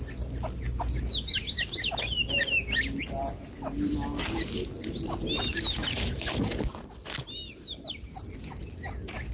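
Caged decoy grey francolins (teetar, Indian grey partridge) calling in a series of quick, high chirping calls that come in several clusters. A single sharp knock, the loudest sound, comes about six and a half seconds in, followed by a fainter one.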